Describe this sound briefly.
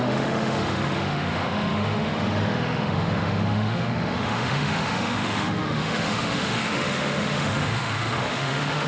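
Demolition derby pickup trucks' engines running and revving together, a loud, continuous mechanical din whose pitch rises and falls as the trucks push and manoeuvre.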